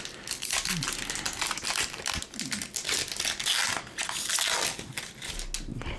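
A trading card pack's wrapper being torn open and crinkled, in irregular rustles, loudest at about three and a half and four and a half seconds in.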